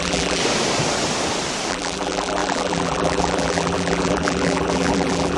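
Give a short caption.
Ocean surf breaking against a seawall and washing over the promenade.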